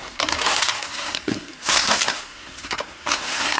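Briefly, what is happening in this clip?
Aluminium foil tray crinkling and crackling irregularly as hands turn cut artichoke pieces over in flour inside it.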